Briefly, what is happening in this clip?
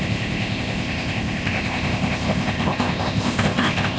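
Freight train of covered hopper cars rolling past at a steady speed, steel wheels running on the rails with a continuous rumble and rapid repeated clicks.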